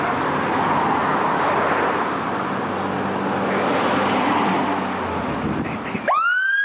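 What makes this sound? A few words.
fire engine siren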